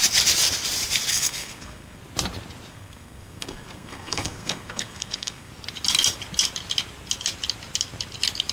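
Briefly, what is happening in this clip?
Hard plastic parts of a Tamiya Wild Mini 4WD Bull Head kit chassis clicking and knocking as they are handled and fitted together, in scattered clusters of small sharp clicks.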